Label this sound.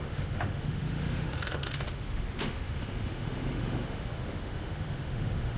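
motorcycle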